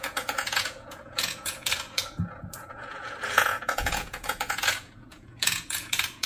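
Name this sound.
marble run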